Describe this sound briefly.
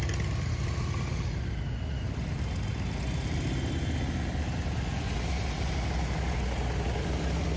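A loud, steady procession of large touring motorcycles passing close by at low speed, one engine after another.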